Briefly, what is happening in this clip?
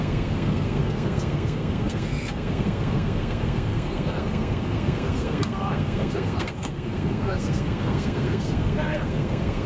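Steady loud rush of air and engine noise on the flight deck of an MD-11F freighter on approach, with faint voices at times.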